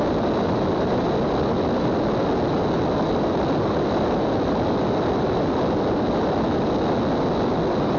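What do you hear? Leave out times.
Light propeller airplane in climbing flight heard from a camera mounted outside the aircraft: a steady rush of wind and engine noise with a faint, thin high whine.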